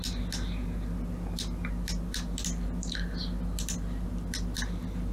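Scattered computer clicks, about a dozen short sharp clicks at uneven intervals, from mouse and keyboard use, over a faint steady low electrical hum.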